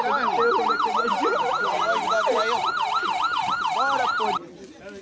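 Police car siren on a fast yelp, rising and falling about four times a second, then cutting off suddenly near the end.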